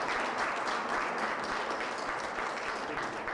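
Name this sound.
applause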